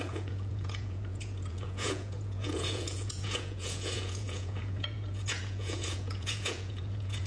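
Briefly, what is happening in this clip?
Close-up eating sounds: wooden chopsticks clicking and scraping against the bowls, with the wet chewing of mouthfuls of braised bighead carp head. A steady low hum runs underneath.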